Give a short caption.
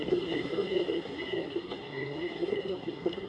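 Elephants bathing in a waterhole: water sloshing and splashing as they wade and roll, over a steady hum.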